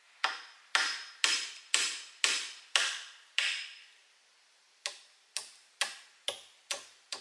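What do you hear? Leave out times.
Wood being chopped with a hand blade.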